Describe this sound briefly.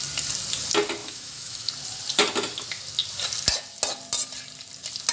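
Sliced onions sizzling in hot oil in a steel kadai, with a perforated steel skimmer spoon scraping and clinking against the pan as they are stirred. The sizzle is a steady hiss under many irregular clicks from the spoon.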